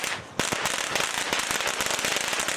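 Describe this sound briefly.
Winda 'Dancing with Ghost' fountain firework burning: a steady hiss of spraying sparks.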